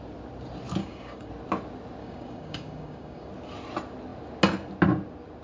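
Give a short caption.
Kitchen knife clicking and scraping against a cutting board while cutting raw chicken breast off the bone: scattered irregular clicks.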